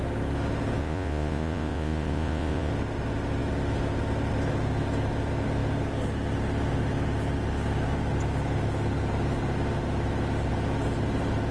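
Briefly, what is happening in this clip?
A light aircraft's engine and propeller running steadily, heard from inside the cabin as an even drone.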